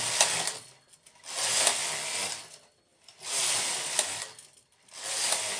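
Carriage of a Brother 950i standard-gauge knitting machine being pushed across the needle bed, knitting four rows one after another. Each pass is a rasping, clattering sweep lasting about a second, with a sharp click, and short pauses come between passes as the carriage changes direction.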